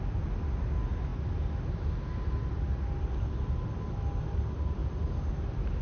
takasaki, kaminakai, frogs in rice field
in the night, fro concert in he rice fields - in the distance an ambulance passing by - cars on the street
international city scapes - topographic field recording
25 July